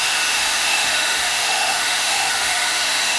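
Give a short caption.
Hot air brush (blow-dryer brush) running steadily as it is pulled through hair, a loud even rush of air with a faint steady high whine.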